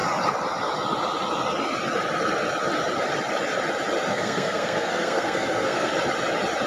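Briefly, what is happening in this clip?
Steady rushing of flowing water in a shallow, muddy ditch.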